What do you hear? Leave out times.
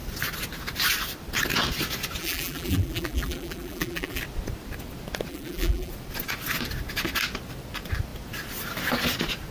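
Small plastic toys being handled and set down on a tabletop: scattered light clicks, taps and rustles.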